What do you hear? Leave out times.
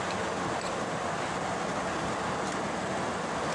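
Steady rush of wind and road noise from a 1978 Triumph Spitfire 1500 driving along a country road, with its four-cylinder engine faintly underneath.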